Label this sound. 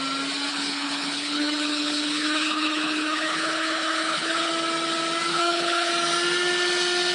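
air compressor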